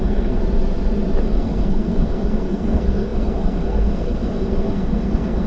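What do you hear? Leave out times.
Steady cab-interior drone of a Ford F-450 dually pickup's diesel engine and tyres rolling along a ranch road, with a deep continuous rumble.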